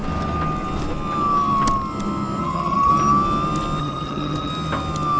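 A crab pot puller's motor whines steadily as it hauls a pot line up from the water. The whine wavers slightly in pitch, over a lower hum.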